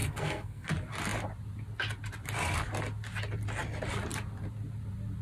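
Plastic fork scraping and clicking against a foam takeout container while picking up fries and salad, a quick run of scratchy strokes that dies down about four seconds in, over a steady low hum.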